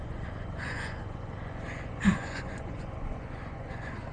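Yamaha MT-15's single-cylinder engine running low and steady while the bike is manoeuvred at slow speed, with two short sharp breaths about one and two seconds in.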